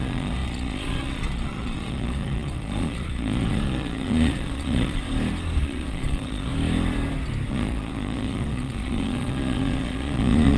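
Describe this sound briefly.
Polaris Sportsman ATV's single-cylinder four-stroke engine revving up and down as it is ridden over rough trail.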